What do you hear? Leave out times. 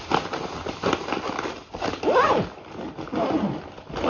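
A plastic bag crinkling and rustling as it is handled and packed into a backpack.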